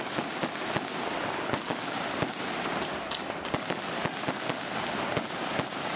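A 30 mm, 100-shot fireworks cake firing in rapid succession: sharp shots and bursts about two to three a second over a steady noise between them.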